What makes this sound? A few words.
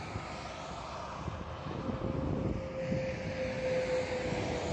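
engine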